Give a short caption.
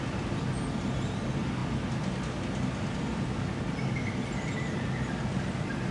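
Steady low industrial rumble of factory machinery, with a faint high steady tone above it.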